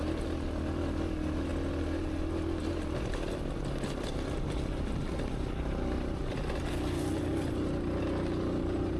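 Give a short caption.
Aveta Ranger Max motorcycle engine running under load as it is ridden off-road, its pitch rising and falling with the throttle.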